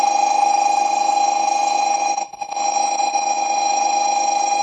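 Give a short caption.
A loud, steady ringing warning signal as the 0-series Shinkansen arrives at the platform.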